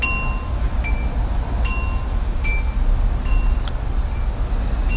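Chimes tinkling now and then: scattered single ringing notes at several different pitches, over a faint steady low hum.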